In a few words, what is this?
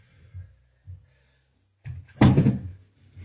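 barbell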